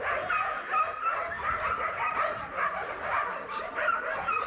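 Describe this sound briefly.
Many dogs barking at once, a dense, unbroken din of overlapping barks.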